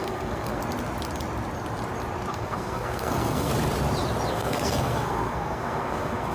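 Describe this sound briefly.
House sparrows feeding on cracked corn and milo on concrete, with scattered faint ticks of pecking at the seed.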